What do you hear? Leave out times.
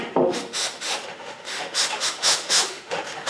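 Clogged floating-disc bobbins on a Suzuki GSX1400 front brake disc being turned one by one with a bolt and a hand driver.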